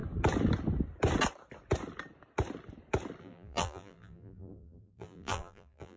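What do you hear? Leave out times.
A Taurus Model 605 .357 Magnum snub-nose revolver firing .38 Special rounds in a string of sharp shots.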